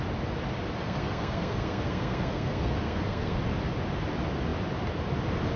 Lüdao Township, Taitung County - sound of the waves
On the coast next to the announcement, Tide and Wave, Traffic Sound
Zoom H2n MS+XY
30 October 2014, ~16:00